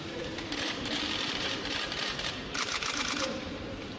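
Camera shutters clicking in rapid bursts, about a second in and again near three seconds, over a steady murmur of people in a hall.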